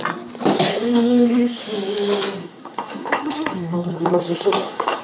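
A spatula stirring slime in a bowl, with irregular clicks, knocks and scrapes against the bowl as the borax activator is mixed in.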